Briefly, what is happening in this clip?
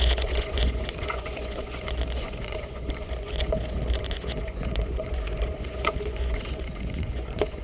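Felt Edict Elite mountain bike ridden along a muddy woodland trail: steady rumble from the tyres and wind on the GoPro's microphone, with frequent sharp clicks and knocks as the bike jolts over rough ground.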